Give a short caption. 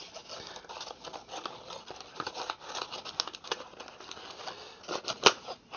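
Small eye-drop bottles and their packaging being handled close to the microphone: a steady run of light crinkly rustles and small clicks.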